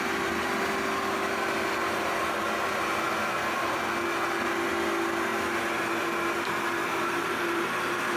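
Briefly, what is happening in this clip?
Upright vacuum cleaner running steadily over carpet: a rush of air with a steady motor hum.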